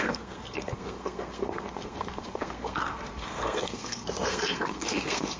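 A person biting into and chewing pepperoni pizza with a black-rice crust: faint, irregular bite and chewing noises, with a bite right at the start and more chewing between about three and five seconds in.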